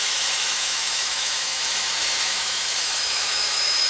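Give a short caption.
Corded circular saw running steadily with a constant whine as it cuts through the van's wooden floor, the blade set shallow so it cuts only the wood and not the metal beneath.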